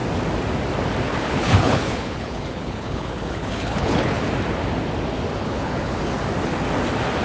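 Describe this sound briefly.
Black Sea surf.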